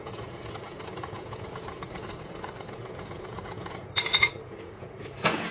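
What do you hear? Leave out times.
Metal wire whisk stirring a spice-and-oil marinade in a ceramic bowl, with a steady run of scraping and light clinking.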